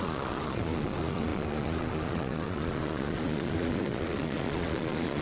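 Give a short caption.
Ocean surf breaking and washing up a sandy beach: a steady, loud rushing noise.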